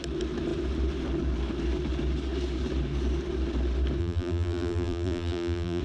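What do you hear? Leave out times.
Wind buffeting the microphone of a camera on a moving mountain bike, a steady loud rumble.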